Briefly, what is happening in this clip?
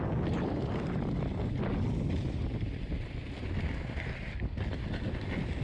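Wind buffeting the microphone and a snow BMX's skis hissing and scraping over groomed snow on a fast downhill run, a loud continuous rush that swells and eases as the bike carves.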